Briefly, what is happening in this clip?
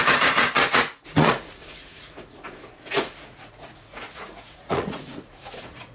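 Hammer knocking on wooden formwork for a concrete countertop.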